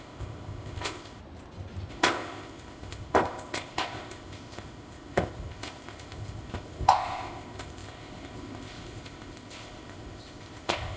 Plazuela de Rosanes, Sueca, Valencia, Spain - Rain dripping on plastic
Water drops falling onto plastic after rain, in the interior courtyard of an apartment block.
Recorded on a Zoom H2n XY mics.